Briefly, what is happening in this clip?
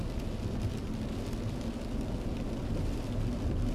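Steady low rumble of a car's engine and tyres on a wet road, heard from inside the moving car, with rain on the roof and windshield and a few faint drop ticks.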